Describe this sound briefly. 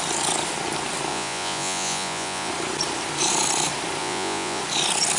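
A domestic cat purring softly and steadily.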